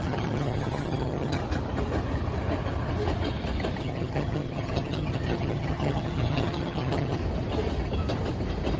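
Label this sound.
freight train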